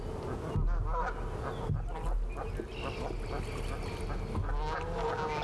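Canada geese honking: a call about half a second in and a longer run of calls near the end, with other birds singing in the background.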